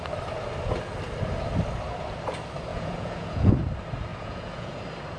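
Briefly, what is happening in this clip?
Hi-rail pickup truck running away along the rails, a steady rumble with a few short clicks from its rail wheels.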